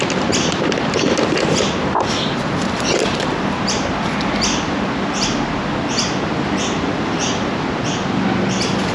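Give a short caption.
Australian magpie being hand-fed.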